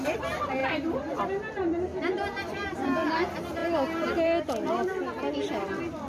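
Chatter of several people talking at once, their voices overlapping with no single clear speaker.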